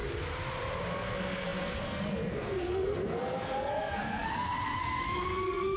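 5-inch FPV freestyle quadcopter's motors and propellers heard from its onboard camera: a whine that dips in pitch about three seconds in, then climbs steadily as the throttle comes back up. Heavy wind rush on the microphone runs under it.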